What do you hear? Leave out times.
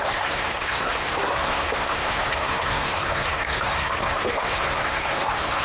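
Shallow river water flowing and trickling: a steady, soft rush of water with small splashy ticks scattered through it.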